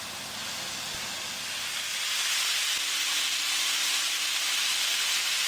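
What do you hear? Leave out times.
Diced raw chicken sizzling in a hot non-stick frying pan.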